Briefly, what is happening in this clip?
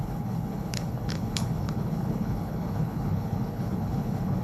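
A pin card in a clear plastic sleeve being handled, giving a few scattered short clicks and crinkles over a steady background hum.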